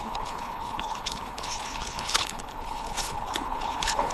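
Steady roadside traffic noise with a constant mid-pitched hum, broken by scattered sharp crackles and clicks.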